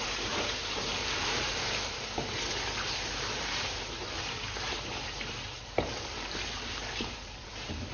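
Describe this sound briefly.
Mutton karahi sizzling steadily in oil over high heat while a wooden spatula stirs it, scraping and knocking against the metal karahi.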